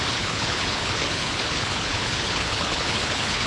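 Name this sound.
waterfall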